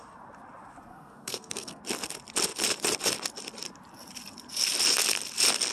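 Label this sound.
rustling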